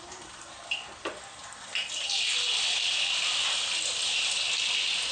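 Eggs frying in hot oil in a wok: a couple of light clicks, then a sudden start about one and a half seconds in of a steady, loud sizzle.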